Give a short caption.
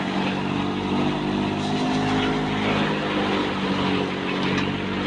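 Wheat thresher machine running steadily at full work, a loud, even mechanical drone from its engine and threshing drum.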